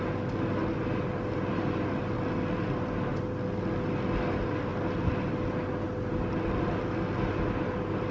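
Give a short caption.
Steady background hum and hiss with a faint constant tone, unchanging throughout, like a running air-conditioning unit or fan in a small room.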